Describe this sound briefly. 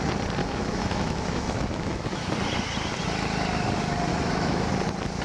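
Go-kart engine running on track, heard from on board, its pitch rising and falling as the kart brakes and accelerates through corners, with wind noise on the microphone.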